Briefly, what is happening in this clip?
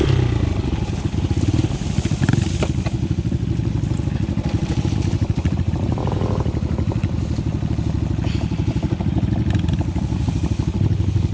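A mountain bike riding a rough trail: a steady low rush of wind on the microphone, with the bike clattering and rattling over bumps.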